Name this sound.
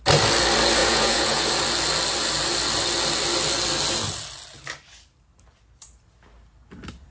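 power ratchet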